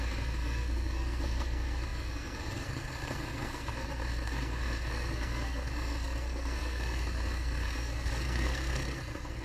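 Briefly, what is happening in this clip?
ATV engine running steadily as the quad rides through mud and wet grass.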